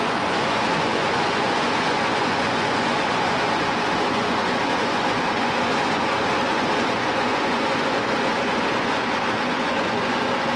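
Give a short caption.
Long hanging strings of firecrackers going off in one loud, unbroken, dense crackle.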